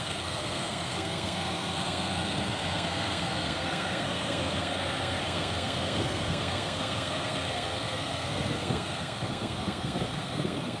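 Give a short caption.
Yanmar YH850 rice combine harvester running steadily as it cuts and threshes rice.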